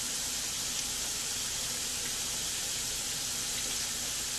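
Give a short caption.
Vegetables and shredded chicken sizzling gently in a frying pan: a steady, even hiss with no stirring.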